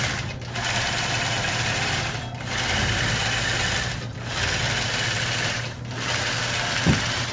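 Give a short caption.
Gammill longarm quilting machine running under computer control, its needle stitching a pattern through a layered quilt.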